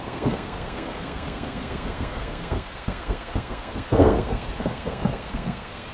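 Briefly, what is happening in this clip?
Thunderstorm.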